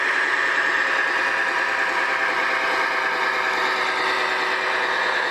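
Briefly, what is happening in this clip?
Engine sound of an RC King Hauler model truck, running steadily as the truck drives loaded with a stone block: an even, unchanging hum with no deep bass.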